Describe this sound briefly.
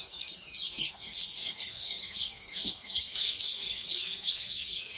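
Saffron finch singing: a long, near-continuous run of rapid, high chirping notes.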